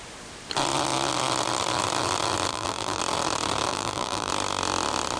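Tabletop prize wheel spun by hand, its pointer ticking very rapidly against the pegs, a fast clatter that starts suddenly about half a second in. The ticks begin to slow and space out near the end as the wheel loses speed.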